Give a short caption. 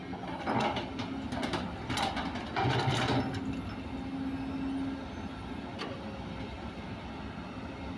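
Sumitomo hydraulic excavator's diesel engine running steadily as two bucket loads of soil and stones are dumped into a dump truck's bed.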